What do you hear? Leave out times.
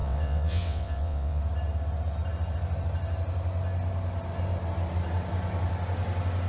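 SunRail double-deck commuter train rolling past at close range, with wheel and rail noise over the steady low hum of a diesel locomotive.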